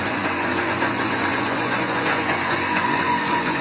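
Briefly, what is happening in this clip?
IMZ M-62 motorcycle's flat-twin engine running just after starting.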